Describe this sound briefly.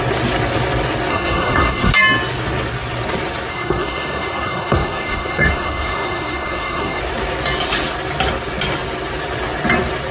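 Pan of shark fin melon stir-fry simmering and sizzling on the stove.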